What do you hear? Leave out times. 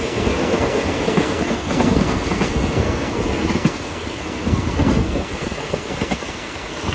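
Passenger carriage of a diesel-hauled train running at speed: a steady rumble and clatter of steel wheels on the rails with irregular low thumps, heard from an open side window.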